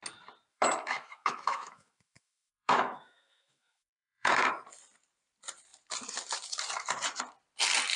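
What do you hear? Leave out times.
Small metal plumbing fittings and washers clinking and rattling as they are moved between the removable plastic bins of a Milwaukee Packout organizer, in short separate bursts.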